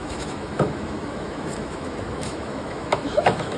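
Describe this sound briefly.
A kitten eating from a small cake container on a stone floor: scattered clicks and scrapes as the container is knocked and shifted about.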